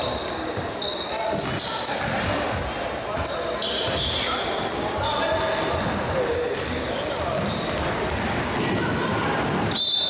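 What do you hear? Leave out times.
Sounds of a youth basketball game in a sports hall: a basketball bouncing on the wooden floor, short high sneaker squeaks, and players' voices calling out.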